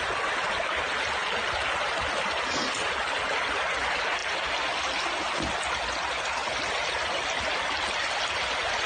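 Shallow rocky woodland stream babbling steadily, with one faint tap about five and a half seconds in.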